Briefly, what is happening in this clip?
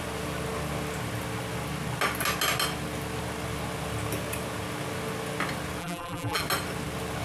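Fork and spoon clinking against a plate while eating.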